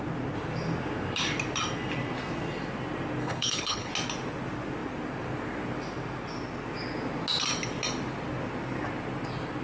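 A metal spoon clinking lightly against glass as tomato purée is spooned onto food in a glass baking dish: a few single clinks and two short clusters of taps, about 3.5 and 7.5 seconds in.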